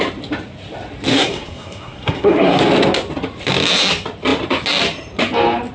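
Irregular rustling, scraping and knocking of a coil of white plastic hose being unwound and handled, with a few sharp clicks, the loudest burst about three and a half seconds in.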